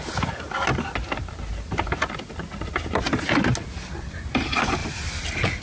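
Irregular handling clicks, knocks and rustles around the car's dashboard and glovebox wiring, the loudest cluster about three and a half seconds in.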